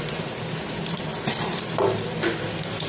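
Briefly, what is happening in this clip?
Light crackling and scattered small clicks of thin plastic packaging film and a coiled charging cable being handled.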